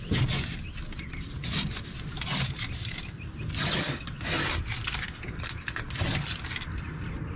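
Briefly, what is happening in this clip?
Plastic door trim parts being handled and fitted on a bare car door: irregular clicks, scrapes and rustling.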